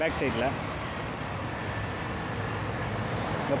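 Steady noise of distant road traffic between short bits of a man's speech at the start and near the end.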